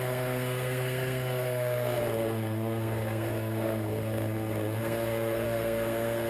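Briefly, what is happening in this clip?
Engine and propeller of an RC Extra 260 model aerobatic plane in flight, heard from a camera mounted on the plane.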